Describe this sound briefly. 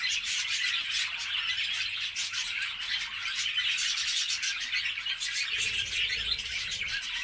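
A flock of budgerigars chattering: many warbling and chirping calls overlapping in a dense, unbroken stream. It is the kind of budgie chatter played to stimulate budgies to breed.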